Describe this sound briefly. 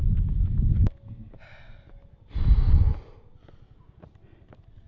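Heavy wind rumble on the microphone along with quick, even footfalls of running shoes on an asphalt road during an uphill sprint.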